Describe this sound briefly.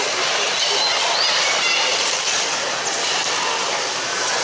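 Outdoor natural ambience: a steady high insect drone with scattered short high chirps and a few sharp clicks.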